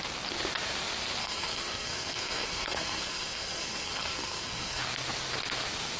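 Footsteps through dead leaf litter and fallen sticks: a handful of sharp crackles and snaps, spaced irregularly, over a steady hiss.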